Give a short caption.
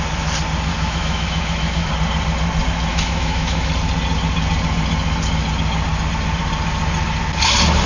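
A 1965 Pontiac GTO's 389 V8 with Tri-Power triple carburettors fires up and runs at a steady idle.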